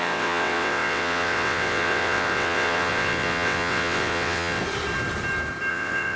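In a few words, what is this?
level crossing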